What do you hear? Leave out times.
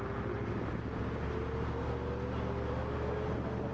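LiAZ-677M bus's V8 petrol engine and transmission running under way, heard from inside the cabin over road noise.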